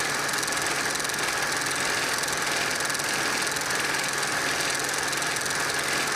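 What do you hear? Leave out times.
Steady whirr and rapid mechanical clatter of a running 8mm film projector, with no other sound.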